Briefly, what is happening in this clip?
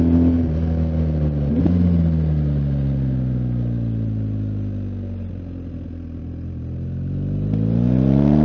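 BMW R1250GS Adventure's boxer-twin engine running under a rider's throttle.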